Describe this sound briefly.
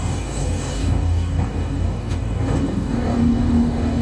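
Tower crane machinery running, heard from inside the operator's cab.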